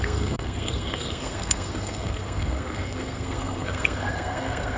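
Soup being eaten from bowls with chopsticks: quiet slurping and chewing, and two sharp clicks of chopsticks on a bowl, one about one and a half seconds in and one near four seconds in. Faint bird chirps come through behind.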